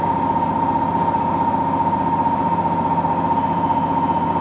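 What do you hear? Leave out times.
Electric train car's onboard equipment humming steadily.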